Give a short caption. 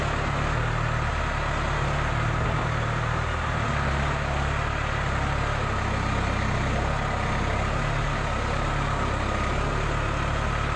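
Farm tractor's diesel engine running steadily while its front loader pushes cow manure.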